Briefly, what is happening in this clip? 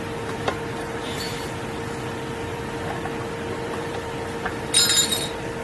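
Hand-lever channel cutter shearing slotted metal channel into 100 mm lengths.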